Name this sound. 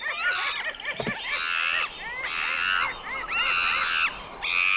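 chimpanzee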